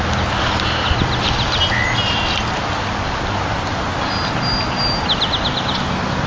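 Small birds chirping in a few quick runs of high notes, with a short high whistle in the middle, over a steady low rumble.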